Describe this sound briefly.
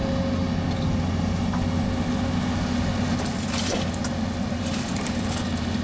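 Case CX220C hydraulic excavator's diesel engine running steadily under load while it digs, a low drone with a faint steady whine, broken by a few clunks of the bucket and soil.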